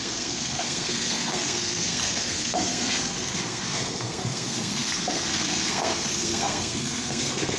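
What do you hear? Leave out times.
Diced bacon sizzling in olive oil in a large frying pan, stirred with a wooden spatula that gives a few light scrapes and clicks.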